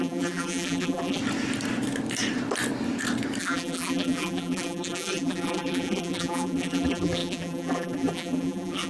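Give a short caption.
Close-up crunching and chewing of spicy Takis Habanero rolled tortilla chips, with irregular sharp crunches all through. A steady low hum runs underneath.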